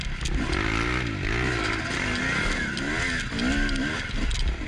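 Dirt bike engine revving, its pitch rising and falling several times as the throttle is worked through the trail. Recorded on a mud-covered action camera on the bike, with clicks and rattling from something loose shaking on the bike.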